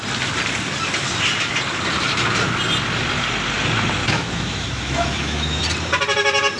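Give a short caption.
Intercity bus and road traffic approaching along the highway, with steady engine and tyre noise.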